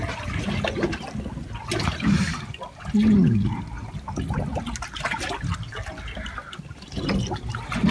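Sea water lapping and trickling against the side of a small boat, with faint scattered ticks. About three seconds in there is a brief low voice-like sound that falls in pitch.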